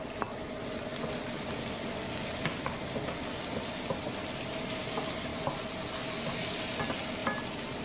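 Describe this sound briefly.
Broccoli and snow peas sizzling in hot oil in a frying pan, the sizzle starting as they go in, while a wooden spatula stirs them with occasional light taps and scrapes against the pan.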